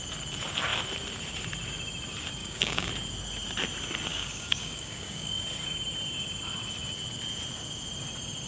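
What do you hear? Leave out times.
Steady outdoor insect chorus, a continuous high trilling at a few fixed pitches.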